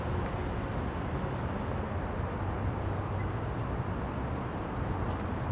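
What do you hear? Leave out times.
Steady outdoor background noise: a low rumble with a hiss over it, as of wind on the microphone and distant traffic.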